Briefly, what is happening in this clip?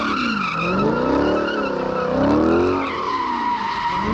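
Dodge Charger Scat Pack's 392 HEMI V8 revving up and falling back over and over while its rear tyres squeal without a break, as the car spins donuts.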